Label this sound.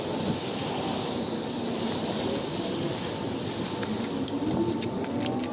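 traffic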